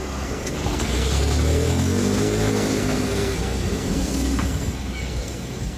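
A car driving past on the street, its engine swelling to loudest about one and a half seconds in and then fading as it moves away, its pitch falling.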